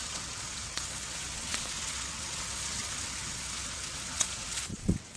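Leaf-litter fire burning on a forest floor: a steady hiss with scattered sharp crackles and pops. Near the end the fire sound falls away and a couple of dull thumps are heard.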